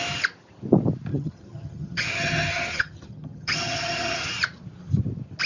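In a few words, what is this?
drill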